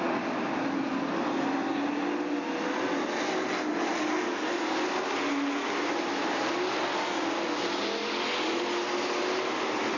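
Several super stock dirt track race cars running at racing speed, a loud, steady mix of engines whose pitches rise and fall as the cars go around the track.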